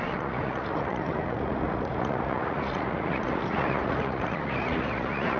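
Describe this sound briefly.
Steady rush of air over the microphone of an action camera riding on a Parkzone Radian RC glider in flight, a loud even wind noise.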